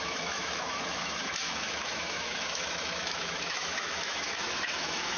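A truck engine running steadily at idle.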